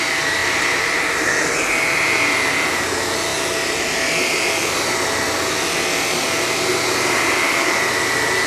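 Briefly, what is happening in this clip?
Shark Apex Powered Lift-Away DuoClean Zero-M vacuum running with its power nozzle pushed over a low-pile rug.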